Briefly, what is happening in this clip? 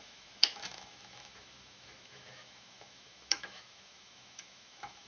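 Scattered small clicks and taps of a screwdriver working at a vintage desk fan's metal wire guard and plastic housing.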